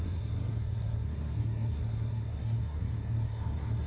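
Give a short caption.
Henschel diesel locomotive's engine running steadily, a loud low drone heard inside the cab.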